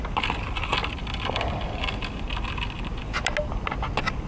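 Scattered clicks and taps with a few sharp knocks near the end: handling noises as a hooked crucian carp is landed and dealt with.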